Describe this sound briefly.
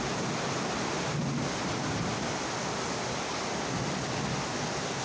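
Steady rain with thunder.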